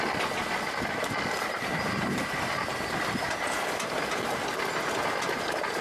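Land Rover Defender driving over a rough rocky dirt track, heard from its open rear seats: a steady rumble with constant rattling and clatter from the body and frame.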